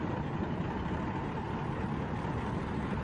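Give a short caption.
Diesel engines of a vintage Peterbilt and other heavy trucks running steadily at low speed as they roll by in a line.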